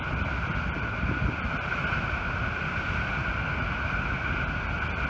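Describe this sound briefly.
Steady, unbroken rush of the Button Rock Dam outlet's high-pressure jet of water shooting out and crashing into the river below.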